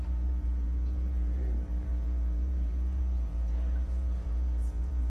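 Steady electrical mains hum on the recording, a constant low drone with overtones. A few faint rustles come about four and five seconds in.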